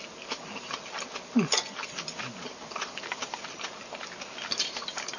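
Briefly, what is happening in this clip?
Eating sounds: sipping miso soup from a bowl and chewing, with small clicks of chopsticks against the bowl.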